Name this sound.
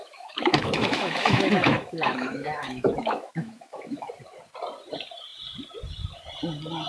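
water splash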